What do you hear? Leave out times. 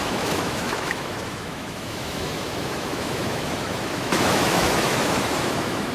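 Small birds chirping with short, high calls over a quiet background.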